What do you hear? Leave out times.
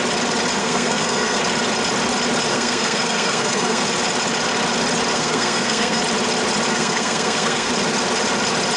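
Atlas lathe running steadily while a Woodruff keyseat cutter in its spindle is fed slowly straight down into the work in a plunge cut. The machine noise is loud and even, with several steady tones, and does not change.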